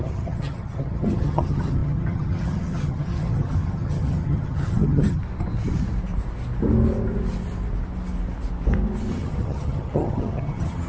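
Outdoor walking ambience: a steady low rumble of wind and distant traffic, light footsteps on a paved path, and a few short, scattered pitched calls.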